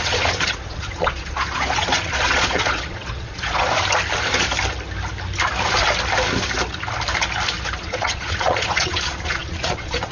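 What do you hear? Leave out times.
Hands sloshing and scrubbing cloth rags in a plastic basin of soapy water, in irregular splashing surges.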